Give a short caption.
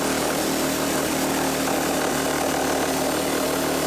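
Reciprocating saw (Sawzall) cutting through the tin-and-timber roof.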